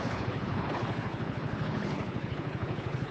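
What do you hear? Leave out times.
Honda Rebel 250's single-cylinder engine running while the motorcycle is ridden along, with a steady low pulsing, under heavy wind noise on the microphone.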